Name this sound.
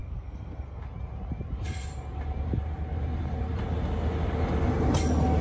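diesel train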